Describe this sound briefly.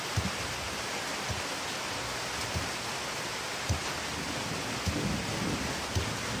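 Steady hiss with scattered light knocks and taps.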